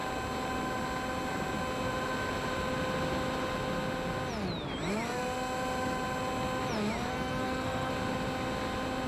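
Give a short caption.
FPV model plane's motor and propeller running with a steady pitched drone, over wind rush on the onboard camera.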